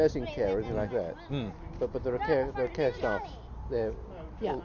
Efford Walk Two: Old folks home - Old folks home